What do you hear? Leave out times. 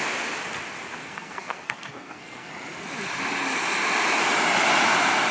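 Small waves breaking and washing up a sand beach.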